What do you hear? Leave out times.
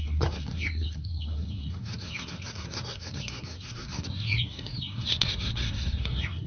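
Crisp rustling and crackling of kangkong (water spinach) stalks and leaves being handled and tied into bundles, with a few soft thumps. Chickens cluck now and then in the background.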